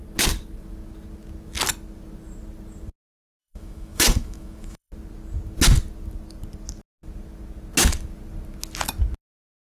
Sound effects > Objects / House appliances
sounds of watermelon meat being cut or stabbed with a knife part 2. can work for as a bass or used for punching or kicking characters.
cut, cutting, foley, food, fruit, kitchen, knife, slice, slicing, stab, stabbing, watermelon